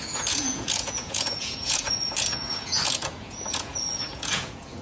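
Hand socket ratchet clicking in short strokes, about two a second, while a bolt is tightened.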